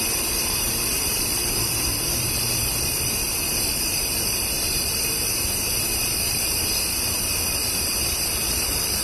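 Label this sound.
hiss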